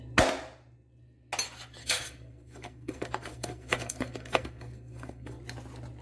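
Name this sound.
plastic seal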